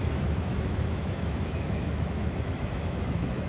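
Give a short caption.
Freight train of autorack cars rolling past.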